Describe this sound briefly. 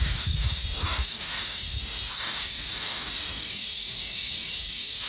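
Steady high-pitched chorus of insects, with a few soft low thumps scattered through it.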